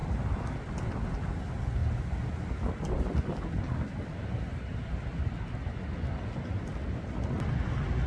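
Low, steady rumble of road traffic mixed with wind buffeting the microphone, swelling louder near the end.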